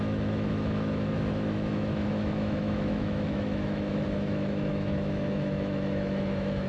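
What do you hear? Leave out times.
Motorcycle engine running at a steady cruising speed, holding one even pitch over a steady rush of wind and road noise.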